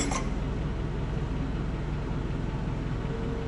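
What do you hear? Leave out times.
A forklift's engine idling steadily.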